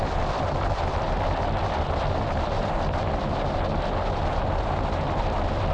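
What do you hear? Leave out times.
Steady wind rush and low road rumble picked up by a camera lying on the hood of a moving car.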